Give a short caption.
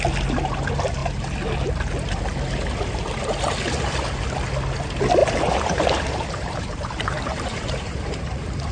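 Seawater lapping and trickling at the shoreline in a steady wash.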